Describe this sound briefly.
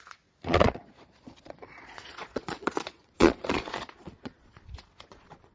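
A cardboard parts box torn open and its packaging crinkled and rustled while a new part is taken out.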